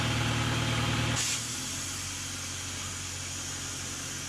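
Engine-driven air compressor running steadily with a rush of blowing air; about one and a half seconds in there is a short hiss and the sound drops to a quieter, steady engine note.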